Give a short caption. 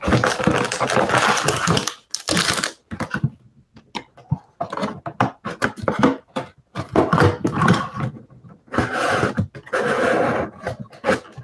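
Cardboard trading-card box being torn open and unpacked by hand.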